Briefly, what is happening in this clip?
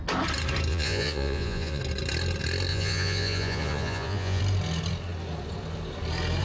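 A few knocks.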